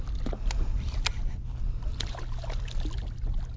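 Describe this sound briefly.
Water slapping and lapping against the plastic hull of a Hobie Pro Angler 12 fishing kayak, over a steady low wind rumble on the microphone.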